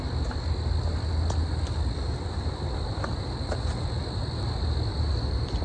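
Crickets trilling steadily, one continuous high unbroken note, over a low rumble.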